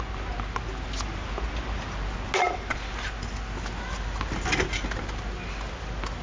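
Tennis ball struck hard by a racket about two seconds in, a sharp pop, answered by a fainter strike about two seconds later as the ball is hit back.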